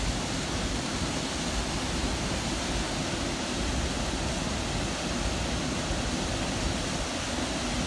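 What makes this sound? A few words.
waterfall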